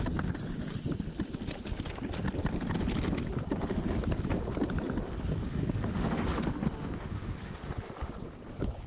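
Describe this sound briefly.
Mountain bike descending a rocky gravel trail: wind rushing over the microphone, tyres crunching on loose stones and the bike rattling and knocking over rocks the whole way.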